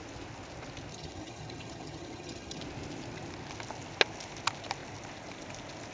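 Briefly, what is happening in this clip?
Heavy rain falling steadily on a flat rooftop terrace.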